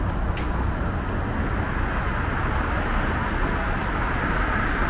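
Steady road traffic noise, a low rumble with a hiss that swells a little about halfway through as a vehicle passes.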